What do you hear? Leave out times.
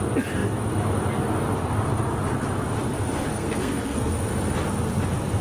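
Steady rumble and hiss inside a Boeing 737-800's passenger cabin.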